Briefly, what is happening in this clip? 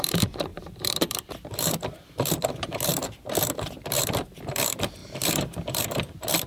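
Socket ratchet wrench clicking in quick runs of strokes, with short pauses between runs, as it tightens the bolts that hold a car's seatbelt bar.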